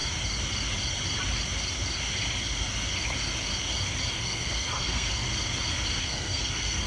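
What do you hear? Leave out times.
A steady chorus of night insects chirping in a fast, even pulse, over a low background rumble.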